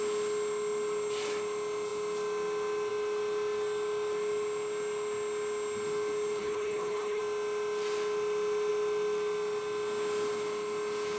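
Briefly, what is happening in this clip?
Hydraulic pump of an RC Komatsu PC360 excavator model running with a steady, even-pitched electric whine as the boom, arm and bucket are worked, with a few faint brief ticks.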